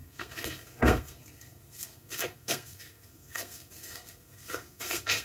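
Tarot cards handled and shuffled by hand: a scatter of light snaps and taps, with one louder knock about half a second in and a quick run of snaps near the end.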